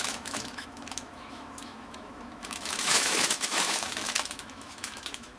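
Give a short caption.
Crinkling of a thin plastic bag of bunashimeji mushrooms being handled.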